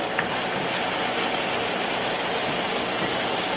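Ground beef picadillo with potatoes and raisins sizzling steadily in a cast-iron skillet on lowered heat as it is stirred with a wooden spoon, with a few light clicks of the spoon early on.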